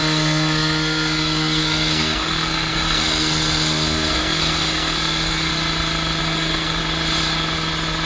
refrath, steinbreche, strassenbau
bauarbeiter und maschine zum durchsägen des strassenasphalts, morgens
soundmap nrw - social ambiences - sound in public spaces - in & outdoor nearfield recordings